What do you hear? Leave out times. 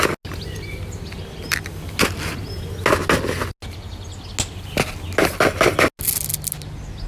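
Fidget toys being handled and played with.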